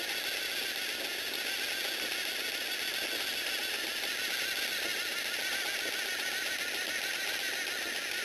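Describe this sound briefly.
Lego Technic 8051 motorcycle's electric motor driving its plastic gear train and model engine, a fast, even clatter.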